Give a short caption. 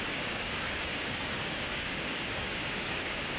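Steady rushing of water from a tall mountain waterfall, an even, unbroken noise with no let-up.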